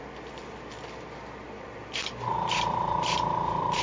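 Airbrush trigger tripped fast at high air pressure to spatter paint: after a quiet first half, a click, then short bursts of air hiss about every half second. A steady motor whine with a low hum sets in under the bursts, typical of the airbrush's air compressor running.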